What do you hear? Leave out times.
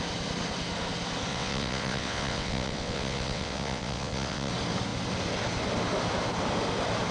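Motocross bike engines running on the track, a steady mechanical drone with a constant hum, swelling briefly a couple of times as bikes come nearer.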